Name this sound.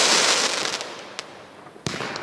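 fireworks cake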